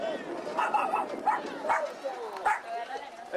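A dog barking several times in short separate barks, over people's voices and a shout near the end.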